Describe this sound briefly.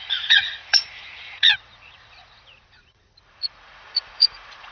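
Coots calling.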